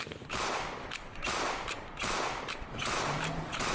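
A handgun fired round after round in quick succession, about two shots a second, each with an echoing tail, as the pistol's magazine is emptied.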